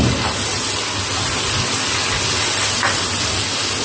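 Chopped tomatoes, onion, garlic and ginger sizzling in oil in a nonstick wok while a spatula stirs them, the tomatoes now softened. A knock right at the start, with a small click about three seconds in.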